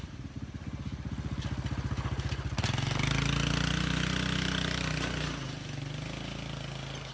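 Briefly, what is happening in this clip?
A small vehicle's engine running.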